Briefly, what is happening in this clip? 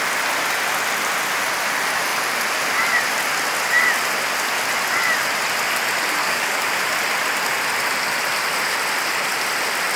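Heavy rain pouring steadily onto a concrete rooftop and palm trees.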